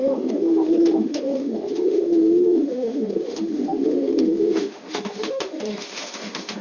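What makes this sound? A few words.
pigeon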